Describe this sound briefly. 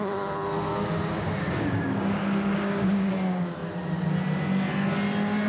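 A line of 1990s Super Touring race cars, with 2-litre racing engines, passing on the circuit.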